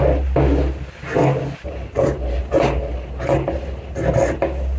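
Fabric scissors snipping through shirt fabric, a series of short cuts about one every two-thirds of a second.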